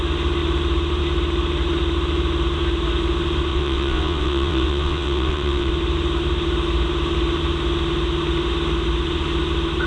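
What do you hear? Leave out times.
Cessna 172M's four-cylinder Lycoming engine and propeller running steadily in flight, heard from inside the cabin as an even drone with a strong steady hum.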